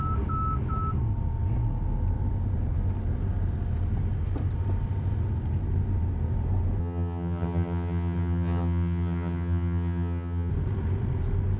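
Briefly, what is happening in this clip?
Skid loader engine running steadily while it carries a boom load.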